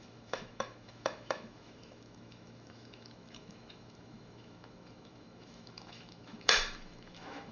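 Metal knife clicking against a ceramic plate four times in about a second as it cuts into fried eggs over rice, then a brief louder scrape of cutlery on the plate near the end.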